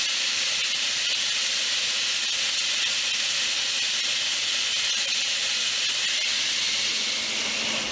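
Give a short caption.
Shelled corn pouring from a grain downspout into a bin through a spreader, a steady loud hiss of falling kernels.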